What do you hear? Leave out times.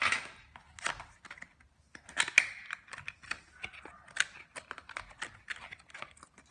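Unboxing noises: a cardboard box and its flaps handled with scattered clicks, taps and rustles.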